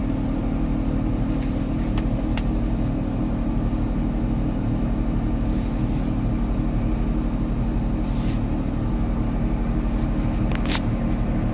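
Car engine idling, heard inside the cabin as a steady low hum, with a few faint clicks around two, eight and eleven seconds in.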